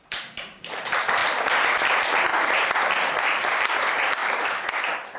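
Audience applauding: a few scattered claps, then full applause for about four seconds, dying away near the end.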